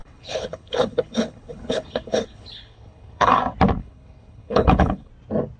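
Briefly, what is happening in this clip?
Meat grinder running as it churns melted ice cream through its plate.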